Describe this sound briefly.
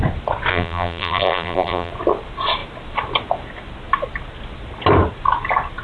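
Irregular soft rustling and wet clicking sounds as soiled bedding in a cat carrier is cleaned up.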